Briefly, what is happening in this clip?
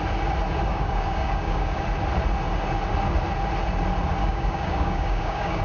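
Docklands Light Railway train running through a tunnel, heard from on board: steady wheel-and-rail rumble with the whine of its electric traction motors.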